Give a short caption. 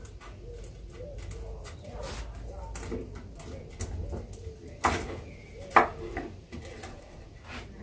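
A knife cutting through a smoked beef short rib on a wooden cutting board: scattered taps and clicks of the blade on the board.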